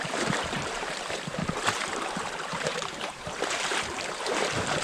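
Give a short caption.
Flowing stream water rushing steadily.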